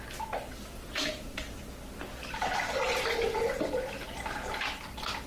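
Hand scooping fresh curd out of a large aluminium pot of whey, with irregular splashes and sloshing, and whey dripping back into the pot: the stage where the curd is separated from the whey for queijo de coalho.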